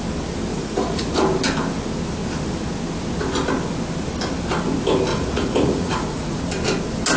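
Light metallic clicks and ticks of a 10 mm wrench and bolt as the upper blade guide assembly is fitted to a band saw's guidepost, coming in irregular little clusters, with one sharper click near the end.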